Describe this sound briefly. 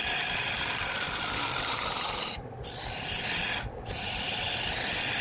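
Lathe gouge cutting into a spinning blank of reddish wood: a continuous rough scraping and hissing cut as shavings spray off, broken by a few brief gaps.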